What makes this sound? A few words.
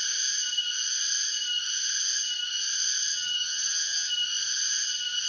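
insects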